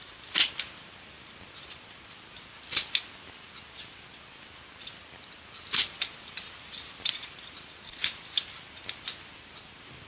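Hobby side-cutter nippers snipping parts off a grey plastic model-kit sprue: a few sharp, loud snaps a couple of seconds apart, then several softer clicks as the cut-off pieces are trimmed.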